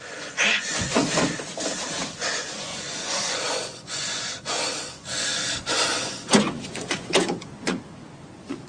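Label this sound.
van door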